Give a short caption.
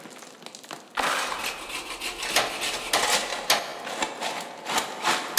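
Irregular hammer knocks and clanks of metal and wood over a steady background noise, like work on a building site.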